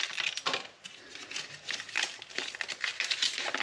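Packaging crinkling, with irregular small clicks and rustles, as the mounting kit's hardware is unpacked and handled.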